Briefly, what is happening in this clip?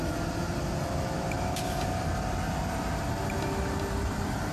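Ferrari 812 Superfast's V12 engine running on the move, with steady road rumble beneath. The engine note creeps slowly up.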